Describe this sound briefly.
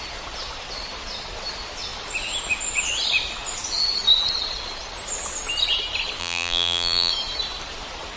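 Several birds chirping and calling in short, scattered phrases over a steady rushing hiss and low rumble of outdoor background noise.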